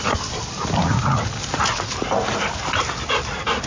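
Dogs playing together: a few short, low dog vocal sounds about a second in, among scuffling and scattered sharp knocks.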